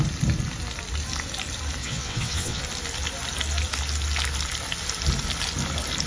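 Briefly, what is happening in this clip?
Sliced onions frying in hot oil in a kadai: a steady sizzle dotted with small crackles.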